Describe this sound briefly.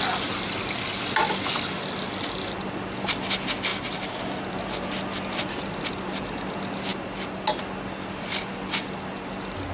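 Shoestring potatoes deep-frying in a saucepan of oil: a steady sizzle that gradually fades as the fries are lifted out. Scattered sharp clicks and taps of chopsticks and a metal mesh strainer against the pan run through it.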